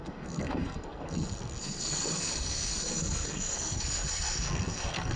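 Wind buffeting the microphone in an irregular low rumble, with sea water slapping against the hull of a small aluminium boat.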